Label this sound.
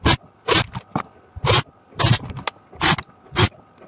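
cordless drill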